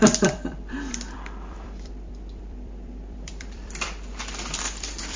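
Brief talk at the start. After a quiet gap, a run of quick crinkling and rustling clicks from a pin badge in a clear plastic bag being handled.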